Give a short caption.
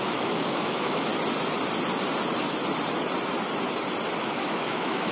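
Sea surf washing up a sandy shore, a steady rush of breaking waves.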